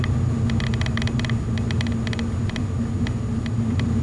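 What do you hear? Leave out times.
Car driving on a winding road, heard from inside the cabin: a steady low rumble of engine and tyres.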